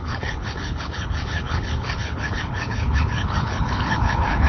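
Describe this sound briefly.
Steel blade of a small hatchet being rubbed back and forth on a wet whetstone.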